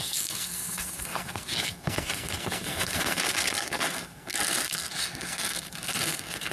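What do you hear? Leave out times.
Paper crackling and rustling in irregular bursts as the white protective backing sheet is peeled off an adhesive sand-art board.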